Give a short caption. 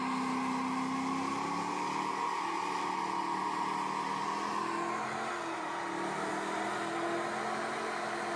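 Dodge Challenger engine held at high revs through a burnout, the rear tyre spinning and squealing on the pavement in one continuous sound. The pitch sags and climbs again a few times as the throttle is worked.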